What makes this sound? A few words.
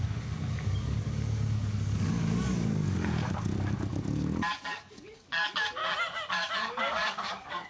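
goose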